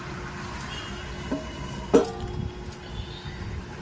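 Steady rain falling, an even hiss, with a sharp knock about two seconds in.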